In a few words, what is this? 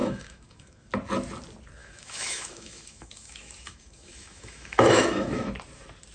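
citrus juicer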